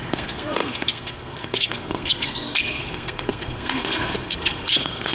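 Tennis rally on a hard court: sharp pops of racket strings striking the ball and the ball bouncing, about once a second, the loudest a little after one second and about two and a half seconds in. Brief sneaker squeaks and footsteps on the court come between the hits.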